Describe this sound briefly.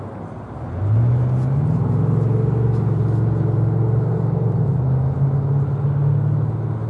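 A motor vehicle's engine running close by.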